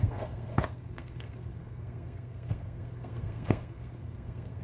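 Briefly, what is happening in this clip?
Sheet linoleum flooring being peeled back and rolled off a plywood subfloor: a few sharp crackles and snaps.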